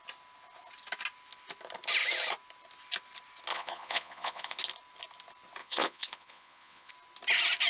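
Small clicks and rubs of plastic and metal parts being handled, then a Metabo cordless drill-driver run in short bursts of about half a second: once about one and a half seconds in and twice near the end, driving screws that fasten a tacho sensor to a washing-machine motor's end shield.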